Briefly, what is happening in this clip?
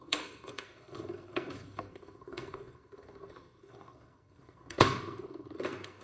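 Uneven clicks and knocks from a hand-cranked Mimo die-cutting and embossing machine as the plate sandwich with the cutting die is run through and pulled out.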